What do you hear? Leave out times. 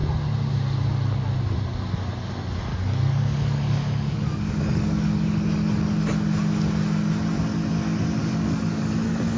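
Speedboat engine running steadily under way, over a rush of wind and water.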